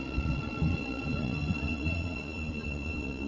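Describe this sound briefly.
Thameslink Class 700 electric train rolling slowly along the platform.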